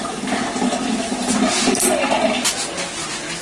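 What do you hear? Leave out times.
Water draining and trickling in a steel kitchen sink as rinsed boiled noodles drain.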